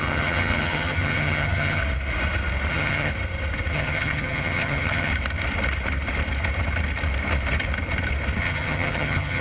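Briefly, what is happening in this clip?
A 360 sprint car's methanol-burning V8 running hard and steady at racing speed on a dirt oval, heard from onboard the car.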